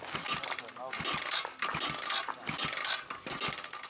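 A 2012 Kawasaki KLX 110 dirt bike being kick-started: repeated kicks under a second apart. Each kick brings a burst of kickstarter ratchet and gear clatter as the engine turns over, and it does not catch.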